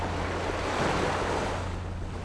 芙蓉澳, Nangan Township - Small pier
Small beach, Small pier, Birds singing, Sound of the waves
Zoom H6+ Rode NT4